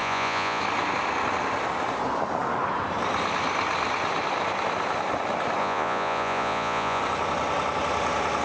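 A heavy diesel vehicle running steadily, an even, unchanging engine noise with no rise or fall in pace.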